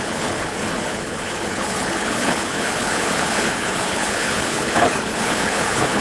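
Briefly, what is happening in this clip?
Land Rover Discovery driving slowly through the enclosed metal wagons of a car-carrying shuttle train: steady engine and tyre noise, with a few short clunks scattered through.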